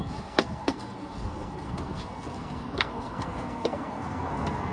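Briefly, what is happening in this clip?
Street traffic: a road vehicle's engine rumbling nearby, swelling and easing as it runs.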